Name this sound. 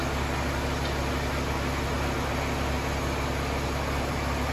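machine hum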